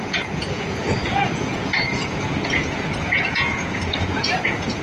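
Distant outdoor city ambience heard from high up: a low steady background rumble, broken by short, sharp high chirps about every second and a half.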